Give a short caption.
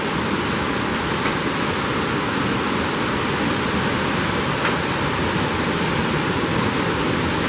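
Steady rushing of a waterfall, an even wash of falling water that holds at one level throughout.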